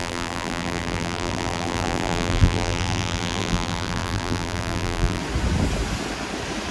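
Road traffic on a rainy city street: a steady hiss with the low rumble of vehicles passing, the loudest swell about two seconds in.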